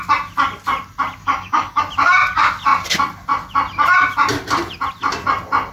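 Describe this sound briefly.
Chickens clucking.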